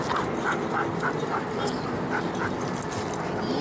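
A dog giving a quick run of short, high whines, several a second, over the first couple of seconds, then quieter.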